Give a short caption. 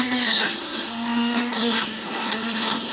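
Sujata electric juicer motor running steadily, with several short bursts of louder grinding as ash gourd pieces are pressed down the feed chute onto the spinning cutter.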